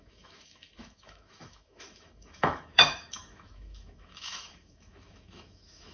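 Crunchy toast being bitten and chewed, with a faint scatter of small crunches, and two sharp clinks of a knife against a plate about two and a half seconds in, the second the loudest and ringing.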